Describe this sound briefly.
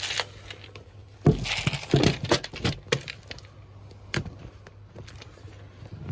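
Handling noise from plumbing work on a toilet: scattered knocks and clatter of tools and parts.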